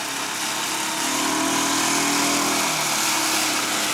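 Old Mariner outboard motor, just fitted with a new water-pump impeller, running under way on an inflatable dinghy, its note rising briefly in the middle and easing off again.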